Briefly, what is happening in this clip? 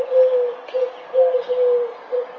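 Animal calls in two parts.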